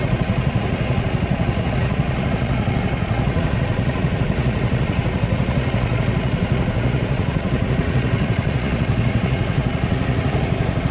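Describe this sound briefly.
A small boat's motor running steadily at an even speed, with a constant low hum heard from aboard the boat.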